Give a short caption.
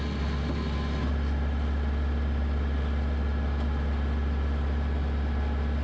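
Compact tractor engine running at a steady speed, a deep even drone, as the loader grapple pushes brush.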